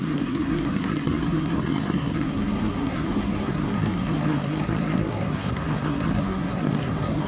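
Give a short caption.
Boat motor running steadily with a low, even drone.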